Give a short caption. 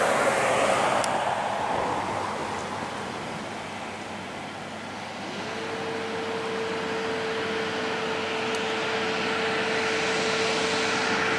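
Heavy-haulage prime mover pulling an oversize load uphill toward the listener, its diesel engine running under load and growing steadily louder.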